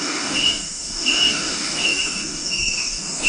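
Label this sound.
bird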